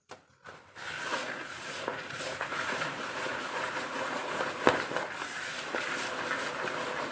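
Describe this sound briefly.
A hand working a crumbly rice-flour mixture in a plastic bowl.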